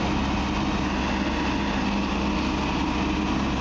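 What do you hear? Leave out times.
Diesel engine of a backhoe loader running steadily and loudly, with an even drone that does not change, as the machine levers itself up with its bucket and backhoe arm.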